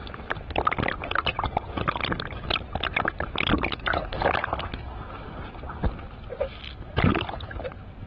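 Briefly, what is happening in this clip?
Water sloshing and bubbling around an underwater camera during a night dive, in irregular clusters of crackles.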